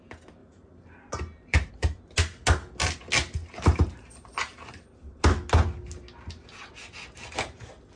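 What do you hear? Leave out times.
Chef's knife cracking through a boiled lobster tail's shell and knocking on a wooden cutting board.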